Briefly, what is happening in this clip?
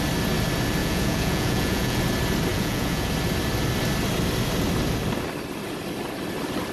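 Helicopter cabin noise in flight: the rotor and turbine running steadily, with a faint steady high whine over a deep rumble.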